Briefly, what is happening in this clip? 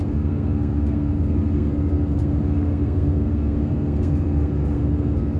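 Steady in-flight drone heard inside the cabin of an Airbus A319, from its CFM56 turbofan engines and the airflow over the fuselage: a constant deep rumble with a few steady hums above it.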